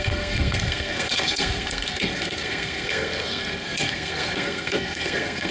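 Light metallic clicks and taps of hand tools and a guide bolt at a Renault Megane II front brake caliper, as the bolt is worked into its thread. The clicks come irregularly, and three sharper ones stand out about two, four and five seconds in.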